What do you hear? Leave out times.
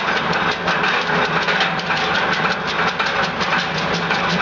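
Homemade tractor-driven wood chipper running and chopping branches fed into its hopper, a dense, fast clatter over the steady running of the tractor engine. This is the first test of the unfinished chipper.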